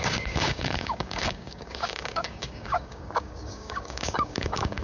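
Chickens foraging in a run: scattered short rustles and clicks, with a few brief soft clucks from the hens in the middle.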